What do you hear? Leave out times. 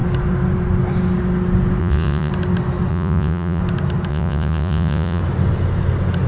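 Boat engine idling steadily, a low hum with a steady tone.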